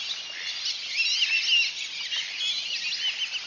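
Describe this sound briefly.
A dense chorus of bird calls.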